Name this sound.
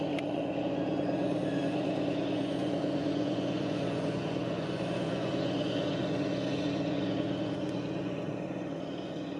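boat engine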